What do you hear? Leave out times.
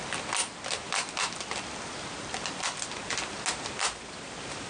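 Plastic Rubik's 3x3 cube, lubricated with Vaseline, clicking and clacking as its layers are turned by hand during a solve. The sharp clicks come in irregular quick runs with short pauses between them.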